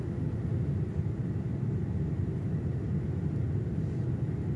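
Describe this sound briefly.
Steady low rumble of jet engine and airflow noise heard inside an airliner cabin from a window seat over the wing, during the descent on final approach.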